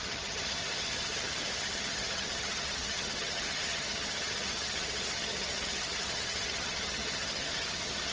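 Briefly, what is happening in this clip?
VAZ-2109's four-cylinder petrol engine idling steadily while warming up, heard close up from inside the engine bay.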